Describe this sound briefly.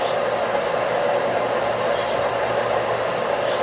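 Steady background hum and hiss with no change, with a few faint, scattered high ticks.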